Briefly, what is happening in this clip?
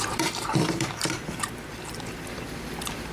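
A man chewing a mouthful of vegan orange chicken and fried rice with his mouth close to the microphone.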